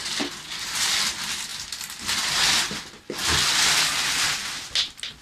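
Clear plastic wrapping crinkling and rustling as it is pulled off a guitar gig bag, in several stretches of a second or two.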